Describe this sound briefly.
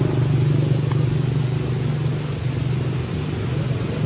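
A steady low motor hum under a constant hiss.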